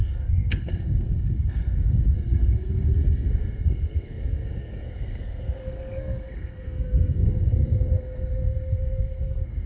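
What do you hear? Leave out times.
Wind buffeting the microphone in a heavy low rumble.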